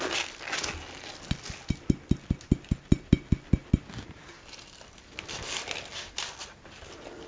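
A glass jar tapped about a dozen times in quick succession, roughly five taps a second, to shake out crumbly oxidized fireweed leaves, with the dry rustle of the leaves pouring onto baking paper before it and of a hand spreading them across the paper near the end.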